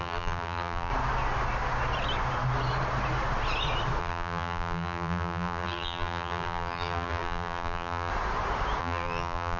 Melbourne General Cemetery, a weekday afternoon
A stereo recording of a weekday afternoon at Melbourne General Cemetery (Victoria, Australia), in the suburb of Carlton North or Princes Hill. There are some birds, a plane flying overhead. It was recorded using a Sony PCM-D50's built-in stereo microphones and has had light noise reduction applied (De-Wind, RX8).
This recording was taken in August 2021 on unceded Wurundjeri land, which belongs to the Woi Wurrung people of the Eastern Kulin nations. I acknowledge their sovereignty and pay my respects to their elders and all First Nations people.
wurundjeri, narrm, atmos, woi-wurrung, naarm, australia, ambiance, city, field-recording, ambience, melbourne, carlton, cemetery